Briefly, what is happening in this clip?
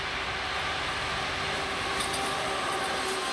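TEP70 diesel passenger locomotive approaching and drawing level, its 16-cylinder diesel engine rumbling and growing steadily louder.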